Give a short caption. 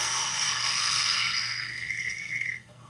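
A vocalised wind effect.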